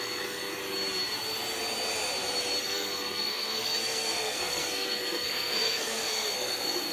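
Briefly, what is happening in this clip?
Bissell bagless upright vacuum cleaner running steadily with a high motor whine as it is pushed over a shag rug and hard floor, picking up glitter and debris.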